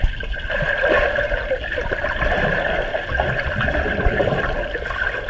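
Swimming pool water heard from under the surface: a muffled, steady murmur of water with a faint constant hum and small scattered clicks.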